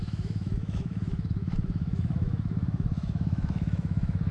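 Small motorcycle engine running steadily, with a rapid, even pulse.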